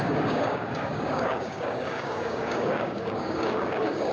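F-16C fighter's jet engine noise as it flies a demonstration maneuver, a loud, steady roar whose level swells and dips slightly.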